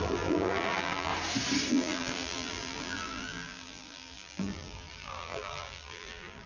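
Commercial flushometer fixture flushing: a loud rush of water that tapers off over about four seconds, with a short knock near the end.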